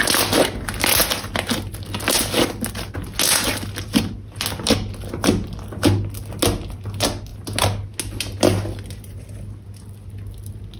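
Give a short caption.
Slime being squeezed and pressed by hand, crackling and popping.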